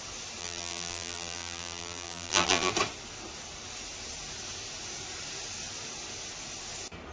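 Potato and onion filling sizzling with a steady hiss in a wok as a spatula stirs it to dry out its moisture. About two and a half seconds in, the spatula knocks against the pan about four times in quick succession. The hiss cuts off suddenly near the end.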